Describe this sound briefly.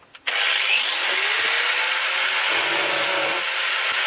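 Ryobi angle grinder grinding rust off a steel machete blade.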